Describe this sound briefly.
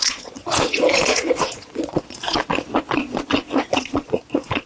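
Close-miked wet chewing of creamy instant stir-fried noodles and sausage: a rapid, continuous run of mouth clicks and smacks.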